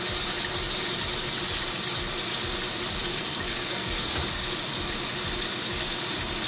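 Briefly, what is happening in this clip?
Water pouring steadily from the fill inlet into the empty tub of a Haier HLP21N portable washing machine during its fill stage.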